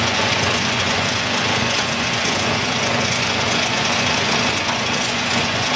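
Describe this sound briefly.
Automatic dumpling-making machine running, a steady mechanical noise with a low motor hum as it forms and drops filled dumplings.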